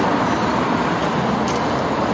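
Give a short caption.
Steady city road traffic noise from cars and buses passing on a busy avenue.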